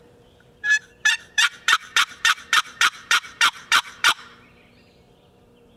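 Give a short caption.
A hunter's call sounded close by.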